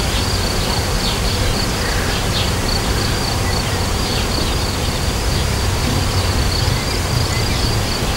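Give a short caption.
Summer countryside ambience.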